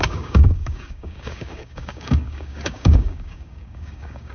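Four dull thumps and knocks: one at the start, then about half a second, two and a quarter seconds and three seconds in. The second and fourth are the loudest. Under them runs a steady low hum.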